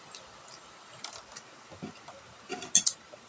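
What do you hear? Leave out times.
Eating sounds from two people eating boiled cassava with their fingers.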